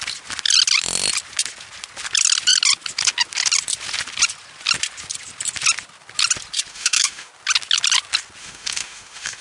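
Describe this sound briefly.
Metal parts scraping and squeaking against each other in irregular bursts, with a few sharp clicks and knocks, as valve springs and guides are levered into a Ford flathead V8 block by hand with a tyre lever.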